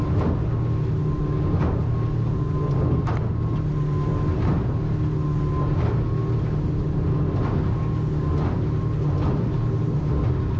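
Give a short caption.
Stabicraft 2050 aluminium boat running fast through chop.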